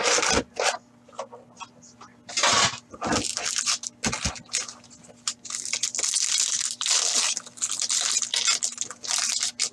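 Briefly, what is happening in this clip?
Foil wrappers of Upper Deck hockey card packs crinkling and tearing as they are pulled open by hand. A few separate handling knocks and rustles come first.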